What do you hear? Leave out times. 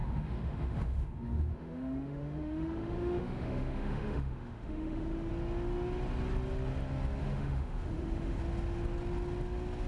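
Porsche 911 GT3 RS's naturally aspirated flat-six heard from inside the cabin at track speed: its pitch falls as the car brakes and downshifts for a slow corner.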